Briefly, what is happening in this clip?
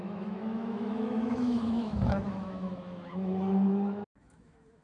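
Rally car's engine at high revs as it comes down the street, the pitch rising, dipping and climbing again.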